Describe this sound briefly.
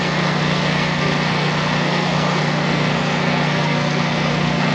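Generac 22 kW standby generator's air-cooled V-twin engine starting automatically on a simulated power outage.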